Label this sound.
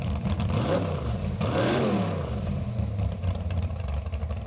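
dragster engine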